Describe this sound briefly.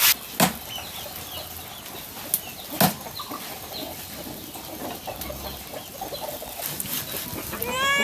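Large knife chopping raw chicken on a wooden stump block.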